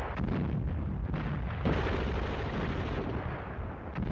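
Battle sounds of artillery fire and explosions: a continuous heavy rumble with sharp cracks, the loudest nearly two seconds in and a few more near the end.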